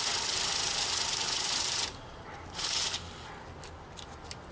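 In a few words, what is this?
money counter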